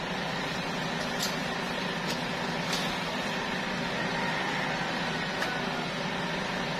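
A steady whirring hum, with a few light clicks as small parts are handled and fitted onto an air rifle.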